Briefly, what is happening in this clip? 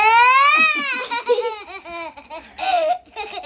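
A young girl laughing.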